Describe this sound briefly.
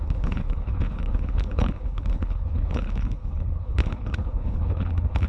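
Wind rushing over the microphone of a camera on a racing bicycle at speed: a loud, steady low rumble, with frequent sharp clicks and knocks.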